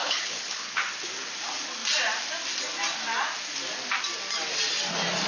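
Beef steaks and vegetables sizzling on a steel teppanyaki griddle while two steel spatulas scrape and clack against the plate, with sharp clacks every second or so.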